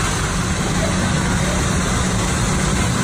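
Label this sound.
hair dryer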